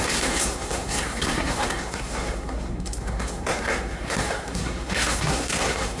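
Cardboard box and packaging being opened by hand: scattered sharp clicks and knocks with crinkling and rustling.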